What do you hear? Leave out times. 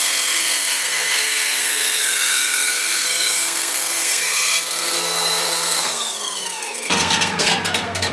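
Table saw started up and run while cutting an old 2x12 board to remove a knot.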